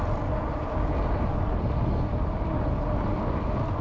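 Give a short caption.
Wind rushing over a GoPro's microphone and bicycle tyres rolling along a pathway while riding an e-bike: a steady low rumble with a few faint clicks.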